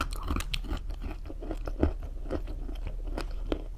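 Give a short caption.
Close-miked crunching and chewing of chalk and clay lumps, an irregular run of crisp bites and crunches.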